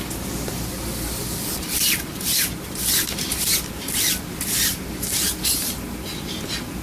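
Dry granules sprinkled by hand onto a wet baking mat on a metal sheet pan: a run of about seven soft, short hissing patters roughly half a second apart, starting about one and a half seconds in.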